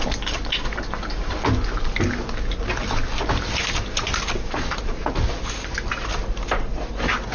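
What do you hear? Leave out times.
Hand wiping down a stainless steel kitchen counter, with rubbing and irregular small clicks and knocks as the cleaner container is handled.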